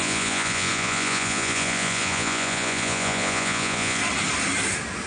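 Steady rushing background hiss with no distinct events; its highest, hissing part drops away suddenly about five seconds in.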